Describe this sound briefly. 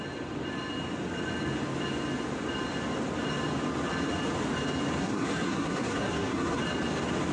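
A CC 206 diesel-electric locomotive hauling a cement freight train approaches at low speed. Its steady rumble grows louder as it comes closer.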